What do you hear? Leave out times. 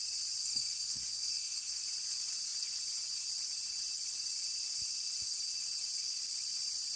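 Cicada singing close by: one loud, steady, high-pitched buzz that does not break.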